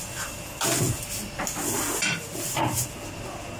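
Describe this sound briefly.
Dishes and cutlery being handled on a kitchen counter: a few scattered clinks and knocks.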